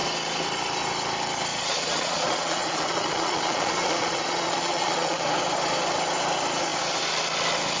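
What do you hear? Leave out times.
Vanguard 23 hp V-twin engine running steadily at high throttle, driving a Hale HP200 fire pump that is discharging water through the hose.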